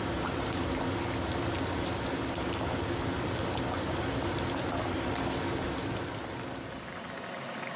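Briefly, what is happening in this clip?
Tomato sauce simmering and bubbling around pork spare ribs in a frying pan, stirred with a wooden spoon.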